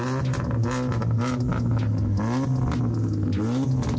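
Volkswagen Beetle Turbo engine revved through an aftermarket dual exhaust: several quick revs, each rising sharply in pitch, over a steady low drone.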